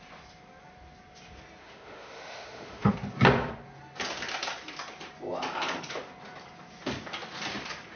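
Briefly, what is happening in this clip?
Clicks and knocks of items being handled at an open fridge and kitchen shelves, under low voices and a steady hiss.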